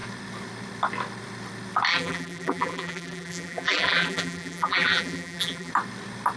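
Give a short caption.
Irregular, faint taps, smacks and brushing sounds of hands striking each other and the body while signing in American Sign Language.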